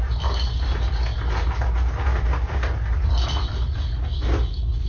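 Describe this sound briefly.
Kittens moving about and playing on a blanket among toys: faint scattered light taps and rustles over a steady low hum.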